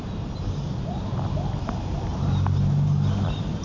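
A motor engine running somewhere off-camera: a steady low hum that grows louder from a little past halfway through.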